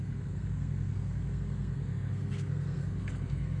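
Cordless drill running at a steady speed, spinning a canvas while paint is squeezed onto it; a constant low motor hum.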